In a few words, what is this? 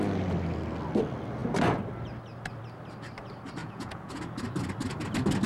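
airplane engine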